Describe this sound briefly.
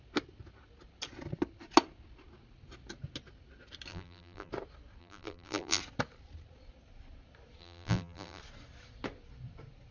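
A utility knife cutting through the wall of a thin plastic bucket, making irregular sharp clicks and snaps with some scraping, as well as knocks from handling the bucket. A few of the snaps are much louder than the rest.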